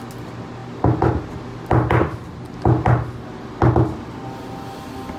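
Rigid plastic card toploader knocked against the table, four double taps about a second apart.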